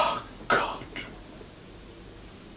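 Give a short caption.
A man coughing.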